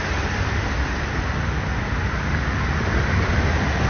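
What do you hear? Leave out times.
Steady, even rushing noise with a deep rumble underneath, unbroken throughout.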